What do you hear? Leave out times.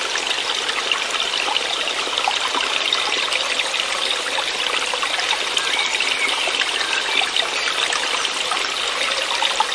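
Steady trickling, running-water noise, like a stream, with faint scattered ticks.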